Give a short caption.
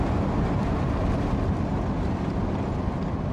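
1966 Chevy Biscayne's 396 big-block V8, its exhaust just blown clear, accelerating hard from inside the cabin.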